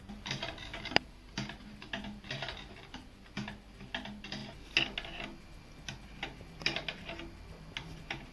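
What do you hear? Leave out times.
Weight-driven wooden Antipods kinetic sculpture running.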